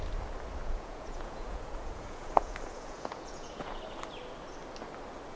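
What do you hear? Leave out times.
Forest ambience: scattered bird chirps and short calls over a steady outdoor hiss, with a few sharp clicks.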